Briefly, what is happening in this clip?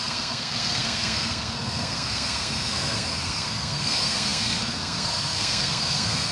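Steam locomotive approaching through a tunnel, unseen: a steady hiss over a low rumble that slowly builds.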